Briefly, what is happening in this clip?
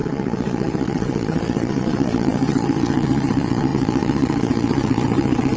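A jeep's engine running at low speed as the jeep creeps over fresh tarmac.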